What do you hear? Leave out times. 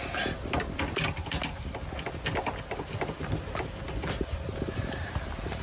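Scattered small clicks and knocks of seat-mounting bolts being placed by hand into the front seat runners, with faint rustling in between.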